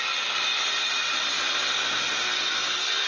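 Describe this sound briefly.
Corded circular saw running and cutting through a wooden board, a loud steady whine with the noise of the blade in the wood.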